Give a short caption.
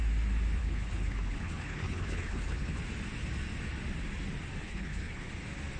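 City road traffic at a busy junction.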